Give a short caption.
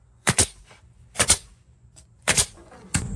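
DeWalt cordless 15-gauge finish nailer firing stainless steel nails into small wood blocks.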